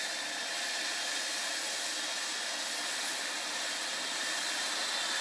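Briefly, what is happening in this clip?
Eurocopter EC135 rescue helicopter running on the ground, its twin turbine engines and turning rotors giving a loud steady rush.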